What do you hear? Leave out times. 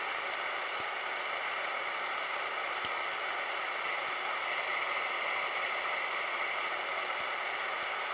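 Steady, even hiss with a faint steady whine in it, unchanging throughout.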